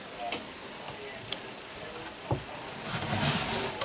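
An answering machine playing in the background, faint and muffled, growing louder over the last second or so, after a few faint clicks about a second apart.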